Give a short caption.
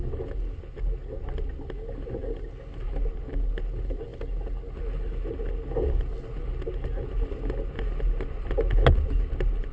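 Choppy harbour water lapping and slapping against the hull of a small moored boat, with a steady low rumble of wind on the microphone.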